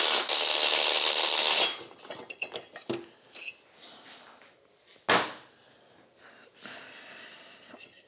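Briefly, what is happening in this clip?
Hand ratchet clicking and metal tools clinking on the cylinder head nuts of a Kawasaki KD175 two-stroke engine.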